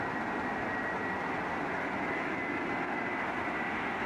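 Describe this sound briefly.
Airbus A319-111's CFM56 turbofan engines on final approach.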